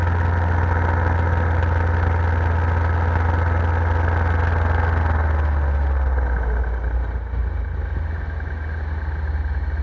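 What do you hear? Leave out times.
Paramotor engine and propeller running in flight.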